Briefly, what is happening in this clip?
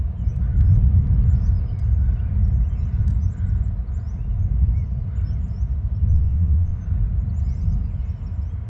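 Wind buffeting the microphone in a low rumble that swells and eases, with many faint, short, high chirps throughout.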